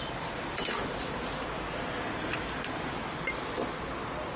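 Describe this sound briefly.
Scattered sharp clicks and taps of utensils on a flat crepe griddle while a crepe is spread, folded and topped with jam, over a steady hiss.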